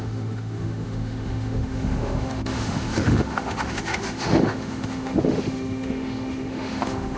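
Small car's three-cylinder petrol engine (Maruti Suzuki Alto 800) running steadily as it drives slowly through shallow water and mud and past close by. Gusts of wind buffet the microphone a few times between about three and five and a half seconds in.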